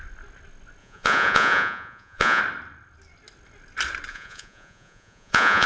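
Pistol shots on an indoor range, each ringing off the walls: a quick pair about half a second in, a single shot, a fainter shot near the middle, and another quick pair near the end.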